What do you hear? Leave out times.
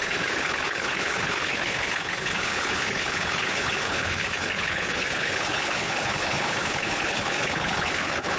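1989 Mitsubishi Pajero turbo-diesel engine idling steadily.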